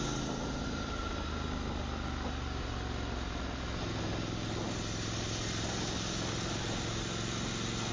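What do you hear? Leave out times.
Triumph Scrambler 1200 XE's 1200 cc parallel-twin engine running while riding, its pitch shifting up and down several times with throttle and gear changes, over steady wind rush on the camera microphone.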